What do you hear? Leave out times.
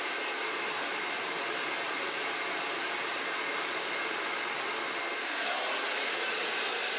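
Rusk Speed Freak hair dryer with its concentrator nozzle blowing steadily during a blowout, its rushing air getting quieter and louder in turns a few times as it moves along the hair.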